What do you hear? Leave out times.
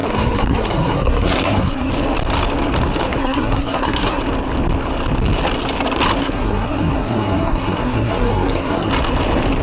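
Wind buffeting an action camera's microphone as a mountain bike rides down a dirt trail, with the bike rattling over rough ground and a few sharp knocks from bumps.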